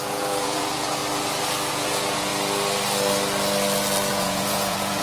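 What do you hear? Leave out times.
Briggs & Stratton Vanguard 16 hp V-twin petrol engine of a Marina Raptor 800B remote-controlled tracked slope mower running at a steady speed while the mower cuts grass.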